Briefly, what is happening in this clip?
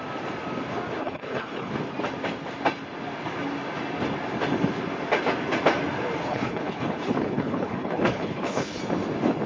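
Suburban passenger train running, heard from inside a carriage: a steady rumble of running noise with irregular clicks and knocks as the wheels pass over rail joints.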